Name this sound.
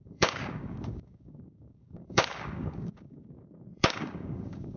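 pistol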